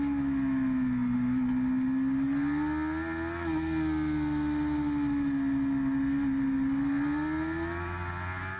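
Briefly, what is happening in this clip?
Racing motorcycle engine at high revs, heard from a camera mounted on the bike, its pitch sinking and climbing again as the rider works the throttle and gears through the corners.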